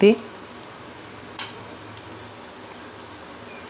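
An adai frying on an iron tawa over a gas burner: a steady, quiet sizzling hiss, with one brief sharp sound about one and a half seconds in.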